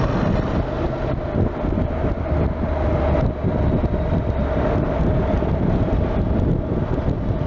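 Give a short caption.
Honda NC750X parallel-twin engine running as the motorcycle rides along, with wind noise on the microphone.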